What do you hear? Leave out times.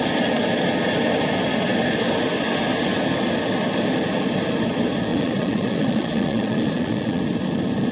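MSR Dragonfly liquid-fuel stove burning at its pressurised burner, a steady, loud rushing hiss.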